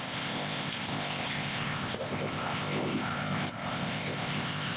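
Dinghy's outboard motor running steadily under way, with a sharp click and a brief drop in level about three and a half seconds in.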